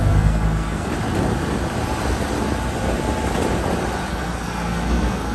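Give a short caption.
A jeep's engine and road noise heard from on board while it drives along a rough dirt road, a steady low rumble with rattling.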